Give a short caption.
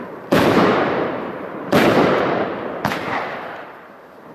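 A 12-shot consumer firework barrage cake firing.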